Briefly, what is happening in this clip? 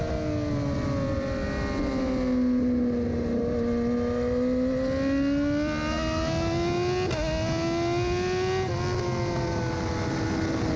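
Motorcycle engine running hard, its pitch falling in long sweeps and climbing again as the bike slows into bends and accelerates out, with sudden steps in pitch at several points from gear changes. A dense low rumble of wind and road noise runs underneath.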